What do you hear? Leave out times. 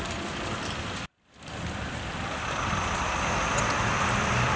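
Steady road-traffic noise with a low engine hum.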